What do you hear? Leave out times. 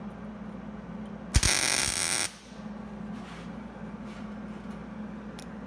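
MIG welder tacking a steel weld elbow onto an exhaust manifold flange.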